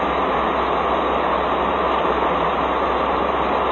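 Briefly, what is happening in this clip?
Steady, loud drone of running diesel machinery, even and unchanging, with a low hum underneath and no rhythm or pitch change.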